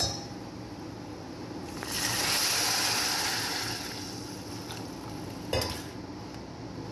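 Broth poured into a hot pan of toasted orzo (bird's-tongue pasta), hissing and sizzling as it hits, then dying down over a couple of seconds. Two sharp knocks of a utensil against the pan, one about half a second in and one near the end.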